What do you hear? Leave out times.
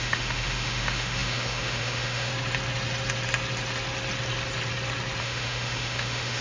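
Baked salmon and potatoes sizzling in a foil-lined dish fresh from the oven, a steady hiss over a low hum.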